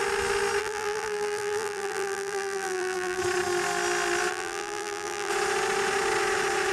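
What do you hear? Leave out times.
FPV drone's motors and propellers heard from the onboard camera.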